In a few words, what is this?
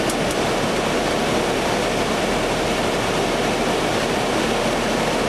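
explosion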